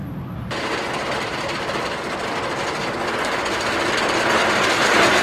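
Roller coaster train running along its track over a wooden support structure, a loud, even roar that starts suddenly about a second in, grows louder to a peak near the end, then cuts off abruptly.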